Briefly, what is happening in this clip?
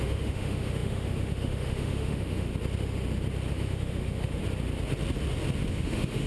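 Honda CB750 motorcycle engine running at cruising speed, heard with heavy wind noise on the camera microphone.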